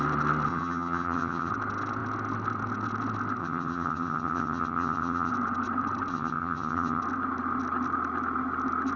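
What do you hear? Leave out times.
Aprilia AF1 two-stroke single-cylinder motorcycle engine running under way at low revs.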